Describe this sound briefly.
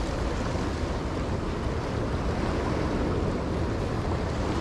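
Small waves washing and breaking against jetty rocks, with wind rumbling on the microphone.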